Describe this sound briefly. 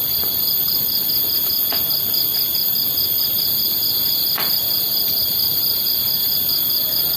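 Steady chorus of insects, a high-pitched pulsing trill.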